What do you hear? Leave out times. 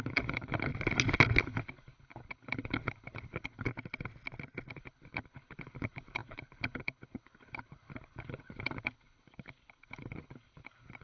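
Mountain bike rattling and clattering over a rough dirt trail on a descent: a constant stream of knocks from the bike over bumps, with tyre and rushing-air noise.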